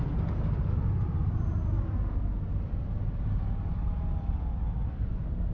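Wind rumbling and buffeting on the microphone outdoors, a steady, fluctuating low rumble.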